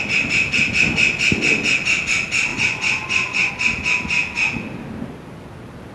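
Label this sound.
chirping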